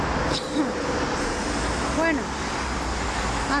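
Steady road traffic noise from a multi-lane city street, with a low rumble of passing cars.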